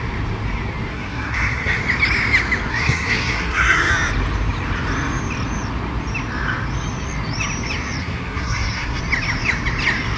Halesworth market town; sounds of summer through the attic skylight - Roosting rooks flock high above and swifts scream as dusk falls
The darkening evening. Rooks fly back to their roost in flocks of hundreds, maybe thousands. The town gradually quietens after a unusually hummy vehicle (maybe agricultural) passes slowly into the distance.
East of England, England, United Kingdom, 18 July 2021